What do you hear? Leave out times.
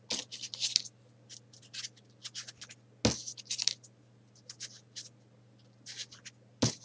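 Folded printer-paper 3D origami pieces rustling and scratching as they are handled and pushed one after another into the pockets of the paper model. The sound comes in short, irregular rustles with a few sharp clicks, over a faint steady low hum.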